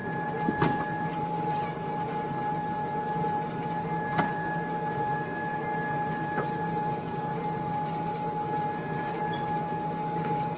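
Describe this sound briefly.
Running Sole treadmill: a steady motor whine and hum as the belt turns, with a few light clicks.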